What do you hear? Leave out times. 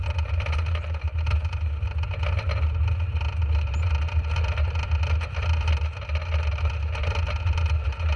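A dragster's engine running steadily at low speed as the car rolls slowly.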